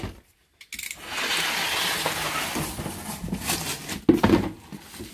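A box cutter slicing down through the corrugated cardboard wall of a pallet box: a long rasping cut of about three seconds, followed by a couple of knocks against the cardboard about four seconds in.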